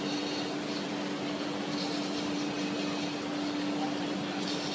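Louver-slat grooving machine running, its electric motors giving a steady, even hum with one constant tone.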